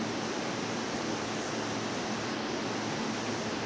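Steady rushing noise with a low hum under it, from an E233 series 7000 electric commuter train standing at an underground platform with its doors open.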